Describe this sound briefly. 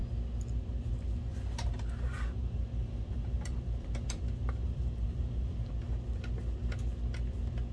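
Screws being driven into a projector's sheet-metal chassis with a hand screwdriver: a few scattered sharp clicks.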